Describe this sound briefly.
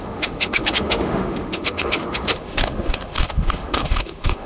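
Quick, irregular clicks and knocks of hand and tool work on an asphalt-shingle roof.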